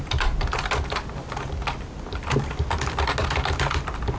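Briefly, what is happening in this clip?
Typing on a computer keyboard, entering a line of code.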